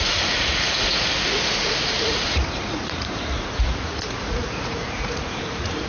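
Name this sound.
frying oil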